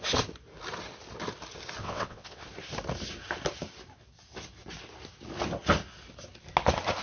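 Sheets of paper and folders rustling and crinkling as they are handled and sorted, in irregular bursts with a few louder rustles.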